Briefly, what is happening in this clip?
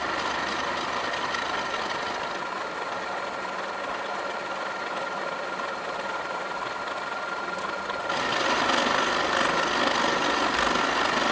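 Milling machine face-milling the top of a rusty steel block with an insert face-milling cutter: a steady metal-cutting noise with a ringing whine.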